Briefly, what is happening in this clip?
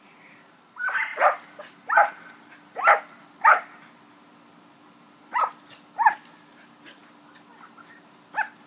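A dog barking.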